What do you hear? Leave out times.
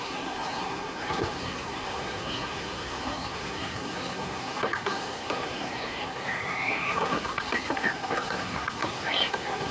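Wild birds calling in bushland: scattered short chirps and whistles, some rising or falling in pitch, over a faint steady hum.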